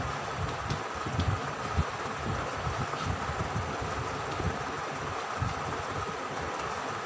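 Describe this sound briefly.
Steady mechanical hum and low rumble of room noise, with a few faint taps and scrapes of chalk on a blackboard as words are written.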